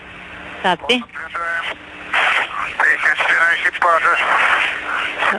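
Radio voice transmission: a man speaking in short phrases over a noisy communication channel, with a steady hum underneath.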